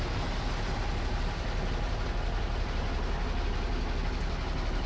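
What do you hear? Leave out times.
Kenworth 848 rock truck's diesel engine idling steadily, heard from inside the cab as an even, low rumble.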